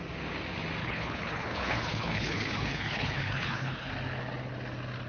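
Aircraft engines as a fixed-wing plane flies low past, growing louder to a peak about halfway through and then fading away.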